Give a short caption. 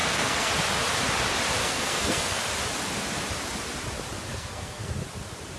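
Wind buffeting the microphone over the steady hiss of sea surf washing on the shore.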